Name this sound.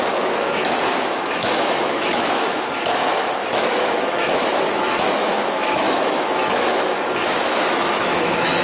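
forging hammer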